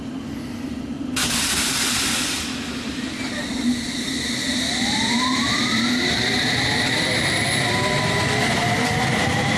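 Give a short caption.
London Underground S7 Stock District line train, its equipment humming steadily at the platform.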